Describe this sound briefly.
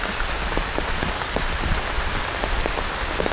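Heavy tropical rain falling steadily on dense rainforest foliage and a wet trail, with many sharp, close drop hits.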